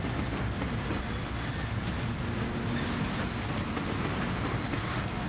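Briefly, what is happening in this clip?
Steel wheels of a freight train's double-stack container well cars rolling past on the rails, a steady unbroken running noise.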